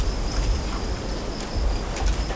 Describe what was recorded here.
wind blowing on trees and branches moving, Foros de Montargil, mono, rode ntg3, foster fr2 le